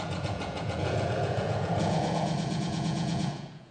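A loud mechanical whirring rattle, made of rapid even clicks, that starts suddenly and fades out after about three and a half seconds.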